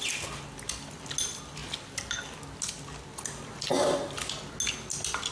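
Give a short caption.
Table clatter at a meal: chopsticks tapping and clinking against porcelain bowls and a metal tray, many light clicks at irregular intervals.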